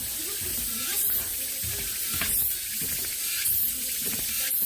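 Slow footsteps along the walkway, a step with a short scuff about every second and a bit, over a steady outdoor hiss.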